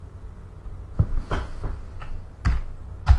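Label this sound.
computer mouse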